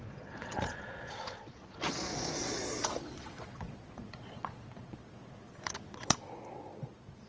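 Fishing reel spool running for about a second as a topwater plug is cast, then a few sharp clicks of tackle handling a few seconds later.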